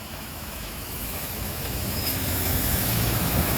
Soundscapes > Urban
Bus Slowing down: Rusty sound of gravel on the road, engine slowing down, street background sound. Recorded with Samsung galaxy A33 voice recorder. The sound is not processed. Recorded on clear afternoon winter in the Tampere, Finland.